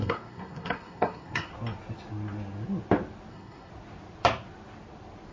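Steel ring spanner clinking on the nut atop an engine's oil filter housing as it is fitted and worked loose: a series of sharp, separate metal clinks, the loudest about four seconds in.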